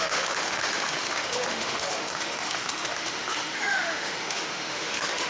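Rapid sharp metal clicks and clanks of hand tools and parts being worked on a 1951 Jeep's running gear, under voices of onlookers and crew calling out.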